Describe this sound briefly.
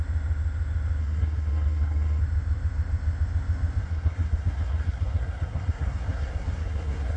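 Toy electric train running on its track.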